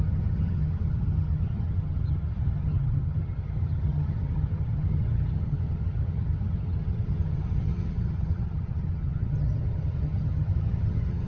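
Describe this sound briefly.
Low, steady rumble of a car being driven, engine and tyre noise heard from inside the cabin.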